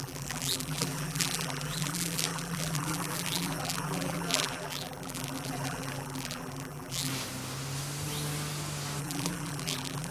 Sasino, summerhouse at Malinowa Road, backyard - breakfast
breakfast time. typical soundscape for this area during the day. the lawnmowers roar from seven in the morning until sunset, electric and manual saws cut various objects continuously, the ground trembles due to hammer hits and drill howl. upgrading and finishing works never seem to be completed around here. we think it's a holiday resort for obsessive handyman who never take a break.
Poland